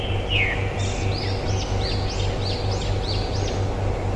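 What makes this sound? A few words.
bird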